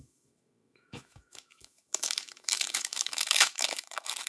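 A foil trading card pack being torn open, its wrapper crinkling in quick dense crackles that start about two seconds in, after a few faint taps.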